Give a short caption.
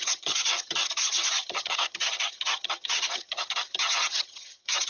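Felt-tip marker and pen tips scratching across paper in quick, short rubbing strokes as letters are coloured in, with a few brief pauses.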